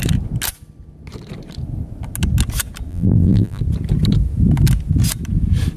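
Lion X6 semi-automatic shotgun being reloaded by hand: shotshells pushed one after another into the tube magazine through the loading port, making a series of sharp, irregular metallic clicks and clacks.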